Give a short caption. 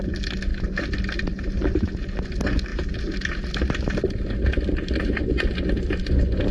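Underwater sound through a diving camera: a low, muffled water rumble with many sharp crackling clicks.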